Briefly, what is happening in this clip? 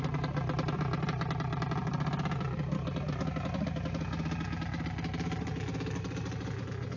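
Junior dragster's single-cylinder engine running steadily.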